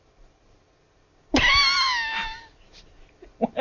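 A person's short, high-pitched vocal squeal, starting suddenly about one and a half seconds in and sliding slightly down in pitch over about a second, with a few faint short vocal sounds near the end.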